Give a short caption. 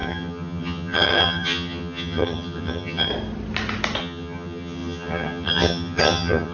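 Metal table knife clinking and scraping against a ceramic plate as it cuts through a thick caramel: a run of sharp clinks with a short ring.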